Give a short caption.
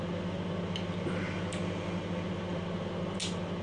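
Microwave oven running with a steady hum.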